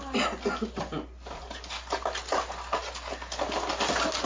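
Low talk, with the rustle of a cardboard box and a paper onion soup mix packet being pulled out of it.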